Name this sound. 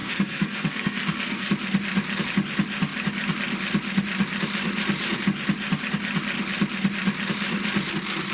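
electric saw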